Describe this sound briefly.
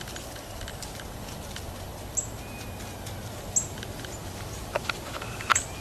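Outdoor ambience.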